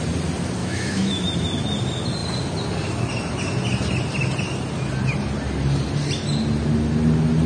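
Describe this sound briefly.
Steady low engine hum of nearby traffic.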